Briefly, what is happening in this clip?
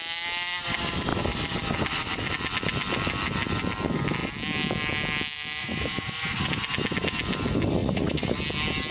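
Small motorbike engines running at high revs, a high-pitched engine whine that wavers up and down in pitch as the bikes race around the track.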